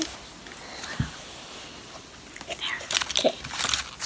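Mostly quiet room with a small low thump about a second in and a scatter of faint clicks and rustles in the second half.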